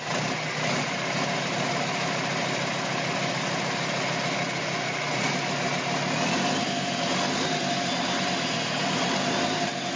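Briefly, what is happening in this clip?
Turbocharged 10-litre MAN D2865 inline-five diesel engine running.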